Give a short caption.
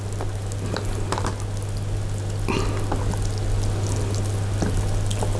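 Noodles and soup being stirred and mixed in a plastic tray: wet sloshing and dripping, with scattered light clicks of the utensil against the container, over a steady low hum.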